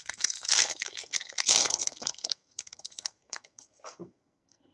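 Foil wrapper of a 2015 Topps Valor football card pack crinkling as it is torn open, a dense crackle for about two and a half seconds. After that come a few scattered rustles and clicks as the cards are handled.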